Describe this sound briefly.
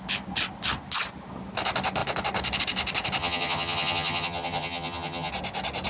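Sanding on a plastic model kit part.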